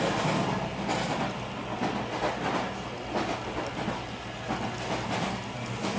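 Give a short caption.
HO scale model intermodal train rolling past.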